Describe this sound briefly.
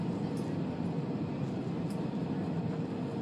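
Airbus A320 cabin noise on approach: a steady low rumble of airflow and engines, with a faint steady hum running under it.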